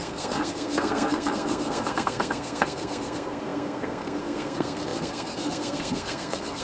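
A greenware file scraping faintly against the inside rim of an unfired clay cup, in quick repeated strokes that smooth rough edges off the greenware.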